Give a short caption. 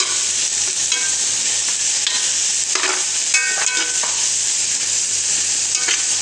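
Sliced onions, garlic and ginger sizzling in oil in a nonstick frying pan.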